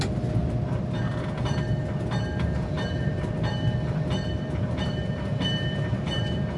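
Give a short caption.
EMD F7 diesel locomotive rumbling along steadily, heard from inside the cab.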